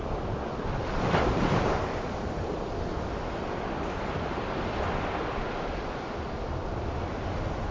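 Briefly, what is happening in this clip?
Ocean surf breaking on a rocky shore: a steady wash of waves.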